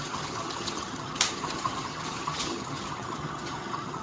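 A spoon stirring powdered drink mix into water in glass mason jars: a soft liquid swirl with a few light clinks of the spoon against the glass, the sharpest about one and a half seconds in.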